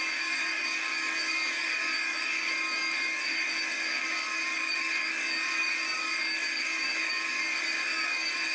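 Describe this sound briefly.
DEC RZ29B-VA 4.3 GB SCSI hard drive spinning up.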